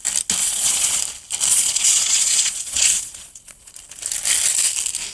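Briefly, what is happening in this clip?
Plastic seed bag crinkling and rustling in bursts as cat-grass seed mixed with vermiculite is shaken out into a plastic tray.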